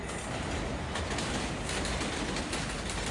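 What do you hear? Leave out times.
New York City subway 4 train arriving at an elevated station.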